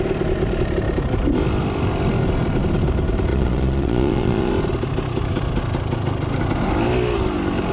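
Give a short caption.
KTM EXC 300 two-stroke dirt bike engine riding hard, its pitch climbing and falling again and again as the throttle is worked and gears are shifted.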